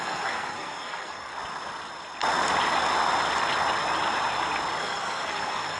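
Steady outdoor background noise with faint ticking, broken by a single sharp click about two seconds in.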